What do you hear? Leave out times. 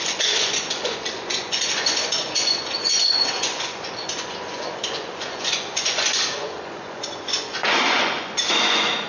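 A hand-operated wheel-nut tool, the Nutcracker, worked on a truck's wheel nut: irregular metallic clicks and clinks.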